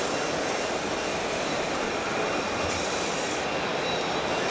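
Steady, loud, even din of a busy exhibition hall, with no distinct events standing out.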